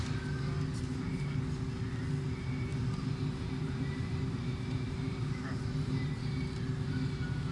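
A steady low mechanical drone with several fixed pitches, like an idling engine or running machinery, with a short click just after the start.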